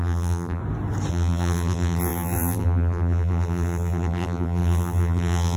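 Steady low background rumble with no clear single source, and a brief rustle a little over one and a half seconds in.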